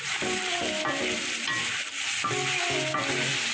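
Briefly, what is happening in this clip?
Spoon stirring pork and green peppers frying in an aluminium pot.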